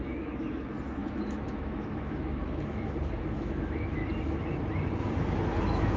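Countryside ambience: a low rumble that slowly grows louder, with a few scattered bird chirps.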